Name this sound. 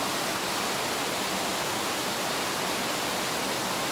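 waterfall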